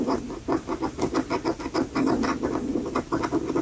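Coin scratching the coating off a paper scratch card, a faint run of short quick scrapes, several a second, that cuts off suddenly just before the end.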